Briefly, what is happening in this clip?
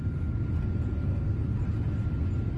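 Loud, steady low rumble inside a jet airliner's cabin as it rolls along the runway after landing.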